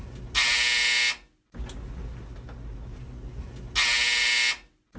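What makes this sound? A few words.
tumble dryer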